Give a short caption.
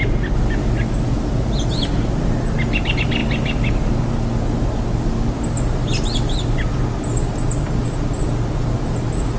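Small birds chirping faintly.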